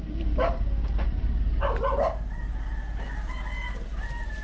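Rooster crowing: one long drawn-out call starting about one and a half seconds in, with a few short sharp calls around it and a steady low hum underneath.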